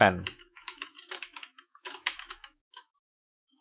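Typing on a computer keyboard: a quick run of key presses that stops about three seconds in.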